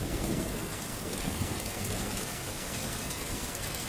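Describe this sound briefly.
Steady rain hissing, with rolling rumbles of thunder swelling and fading several times.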